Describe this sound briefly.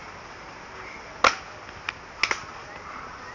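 Sharp slaps and snaps from the hands and clothing of a barefoot martial artist performing an unarmed silambam form, about a dozen at irregular intervals, some in quick pairs.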